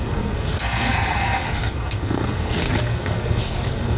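Cicada giving a brief buzz, starting with a click about a second in and lasting about a second, followed by a few short clicks near the end, over a steady low background rumble.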